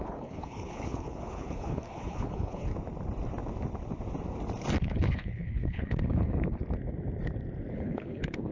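Wind buffeting the microphone over rushing, splashing sea water as the camera moves fast through the surf. A sharp hit comes about four and a half seconds in, followed by rougher spray and churning white water.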